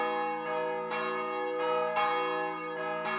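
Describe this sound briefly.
Several swinging bronze church bells ringing together in a peal, strike after strike overlapping.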